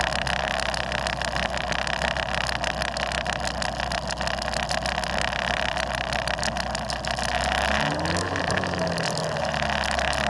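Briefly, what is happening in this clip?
Motorcycle engines running while riding in a group at town speed, with steady wind and road noise on the microphone.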